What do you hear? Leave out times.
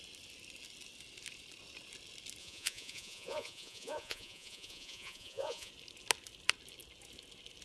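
Food sizzling in a pot over a charcoal fire as a wooden spoon stirs it, with frequent sharp clicks and taps.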